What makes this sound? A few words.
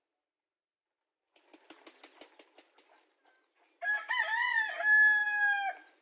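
rooster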